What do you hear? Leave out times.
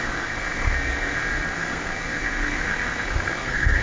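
Slow-scan television (SSTV) signal on the shortwave receiver's audio: a fast, high-pitched warbling squeal of shifting tones over a steady hiss of band noise, carrying a Scottie S2 picture line by line. There are a few faint low thumps.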